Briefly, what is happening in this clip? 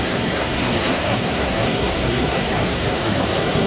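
KBA Rapida 74 sheetfed offset printing press running, a loud, steady mechanical noise with a fine, rapid clatter.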